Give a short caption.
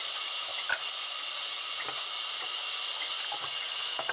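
Large sawmill band saw running with a steady loud hiss as its blade cuts a log.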